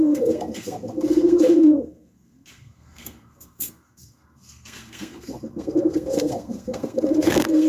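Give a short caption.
Domestic pigeons cooing.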